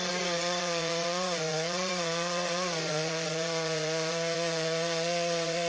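STIHL two-stroke petrol chainsaw held at full throttle, cutting through the trunk of a small tree at its base. Its pitch dips briefly twice as the chain bites under load.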